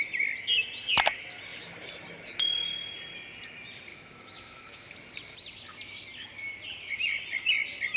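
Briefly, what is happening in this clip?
Small birds chirping in repeated bursts of rapid high notes.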